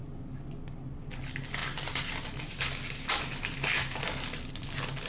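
A hockey card pack being torn open, the wrapper crinkling and ripping in a run of quick tears that starts about a second in, loudest a little past halfway.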